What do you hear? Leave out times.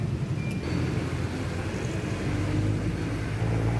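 Road traffic on wet asphalt.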